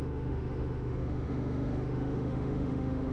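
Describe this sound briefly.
Royal Enfield Interceptor 650's parallel-twin engine running under way at modest speed.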